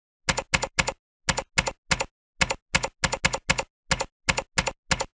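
Computer keyboard typing: about fifteen quick keystrokes in a little under five seconds, in an uneven rhythm with small pauses.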